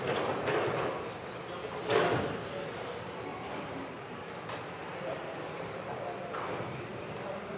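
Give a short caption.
Several radio-controlled racing cars running on a hall track, with high motor whines rising and falling as they speed up and slow down over a steady echoing bed of tyre and motor noise.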